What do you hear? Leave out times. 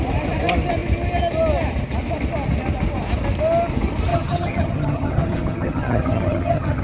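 A steady low rumble with people's voices talking throughout.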